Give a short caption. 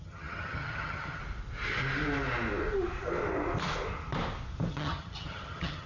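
A person breathing out heavily and making short hummed groans, one held and slightly falling, as body weight presses on them, with a few soft knocks.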